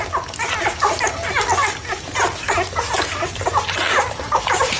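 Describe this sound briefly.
A litter of newborn Rhodesian Ridgeback puppies nursing, making a constant chorus of short, high squeaks and whines that overlap one another.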